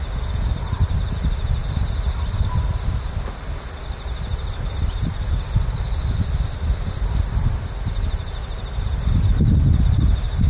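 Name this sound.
insects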